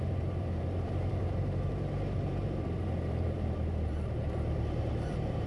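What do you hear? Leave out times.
A light single-engine aircraft's piston engine and propeller droning steadily, heard from inside the cockpit along with airflow noise during a short-field landing.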